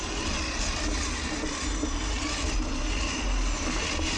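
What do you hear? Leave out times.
Traxxas TRX-4 RC crawler driving, its electric motor and drivetrain whining with changes in throttle, while the towed trailer rattles and knocks over rough ground, over a steady low rumble.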